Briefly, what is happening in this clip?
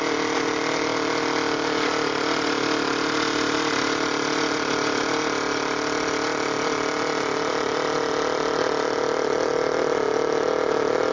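Toyan FS-L200 two-cylinder four-stroke nitro model engine running steadily through twin stack exhausts.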